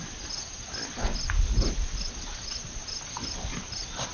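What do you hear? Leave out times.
Crickets trilling steadily.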